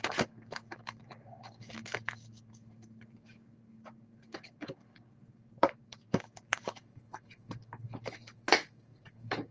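Scattered soft clicks, taps and a brief rustle of trading cards being handled and set down on a wooden tabletop, over a faint steady low hum.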